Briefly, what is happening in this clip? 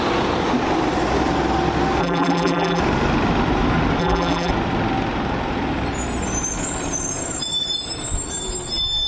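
Autocar side-loading garbage truck running and pulling away, its engine revving up in rising sweeps as it gets moving.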